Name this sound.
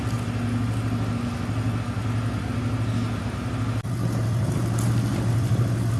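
machine hum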